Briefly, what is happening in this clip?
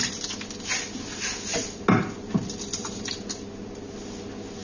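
Soup being poured from a pot into an earthenware cazuela.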